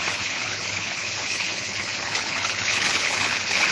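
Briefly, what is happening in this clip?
A large pot of broth at a rolling boil, bubbling with a steady hiss while canton noodles are dropped into it.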